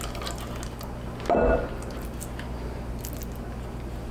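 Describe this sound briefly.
Silicone spatula scraping thick walnut paste out of a food processor bowl into a glass mixing bowl: scattered soft scrapes and light knocks.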